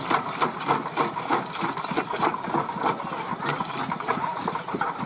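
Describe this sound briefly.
Vintage twin-flywheel jaw-type stone crusher running and crunching bricks fed into it by hand: a fast, dense, steady rattling clatter of the working jaws and breaking brick.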